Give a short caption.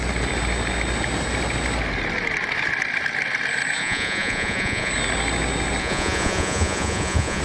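RC model Spitfire's motor and propeller running close to the wing camera as the plane taxis on grass.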